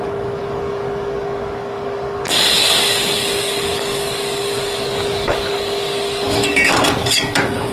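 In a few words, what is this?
welding arc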